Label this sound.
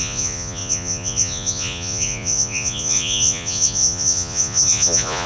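fish splashing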